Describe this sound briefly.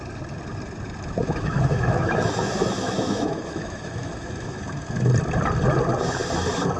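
Scuba diver breathing through a regulator underwater.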